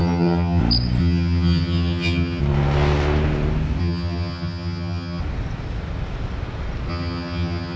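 Busy road traffic close by: vehicle engines running, one revving up about two and a half seconds in, then a steady rush of traffic noise. The sound cuts off suddenly near the end.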